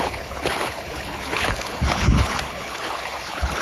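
Shallow creek water running over rocks, a steady faint rush, with a few light knocks and one dull low thump a little past halfway.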